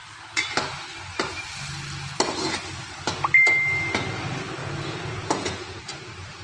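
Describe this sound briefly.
A utensil scrapes and knocks against a wok while tomato sauce sizzles, with irregular sharp strikes through the first two-thirds.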